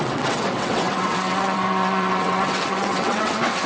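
Peugeot 206 rally car's engine pulling at high revs, heard from inside the cabin over a hiss of tyres on gravel. The engine pitch holds steady, shifting briefly near the start and again near the end.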